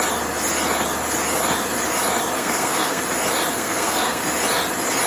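Handheld gas torch burning with a steady hiss, its flame moved around the crankcase bearing bore to heat and expand it so the bearing will release.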